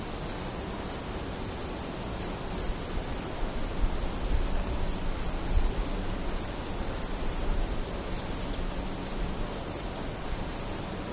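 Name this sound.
insect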